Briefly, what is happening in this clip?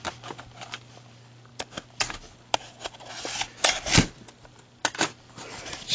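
Plastic shrink wrap being cut and peeled off a cardboard card box: small clicks and ticks of the blade and box.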